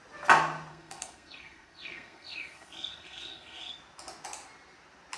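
A few sharp clicks, the loudest about half a second in, and between them a small bird chirping: about six short calls, each falling in pitch.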